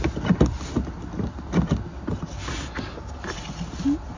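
Irregular plastic clicks, knocks and scraping as a 4-inch dash speaker is pressed and worked into its plastic mount, its retaining tabs not letting it seat.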